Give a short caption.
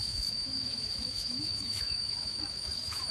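An insect, cricket-like, chirring as one steady high-pitched whine, with faint crackles of dry twigs and brushwood being handled.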